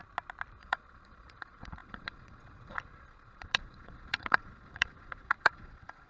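Scattered sharp taps and clicks, irregular and sometimes in quick clusters, over a steady background hum.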